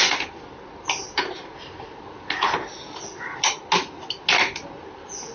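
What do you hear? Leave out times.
A toy spanner tapping and scraping against the plastic training wheel of a child's bicycle: about a dozen sharp clicks and knocks at irregular intervals.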